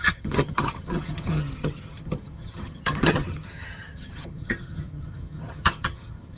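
Bride bucket seat knocking and clicking as it is set down and shifted onto its mounts on the car floor, with one heavy thump about three and a half seconds in.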